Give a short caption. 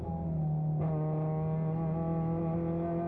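Fiat Seicento rally car's engine heard from inside the cabin under load, its revs climbing steadily in a long pull.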